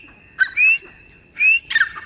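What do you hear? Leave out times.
Grey francolin (teetar) calling.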